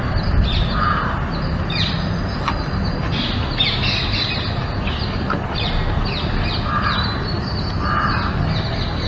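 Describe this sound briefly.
Birds calling outdoors.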